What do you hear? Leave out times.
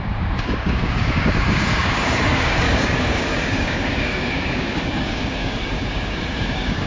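Passenger train of coaches passing close at speed: steady rolling noise of wheels on rail.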